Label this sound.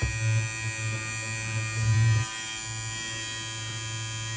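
beard trimmer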